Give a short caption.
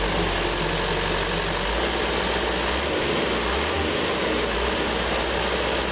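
Mitsubishi Canter 125's four-cylinder diesel engine revved by hand at the throttle linkage, raised and held.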